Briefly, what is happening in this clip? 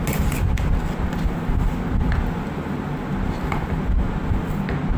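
Metal ice cream scoop scraping and clicking against the metal freezer bowl of a Scoopy ice maker as ice cream is dug out: a handful of sharp clicks and knocks over a low hum.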